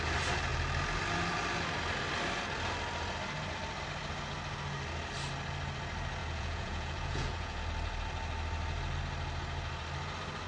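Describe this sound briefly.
Heavy engine of a bale-loading machine running and working.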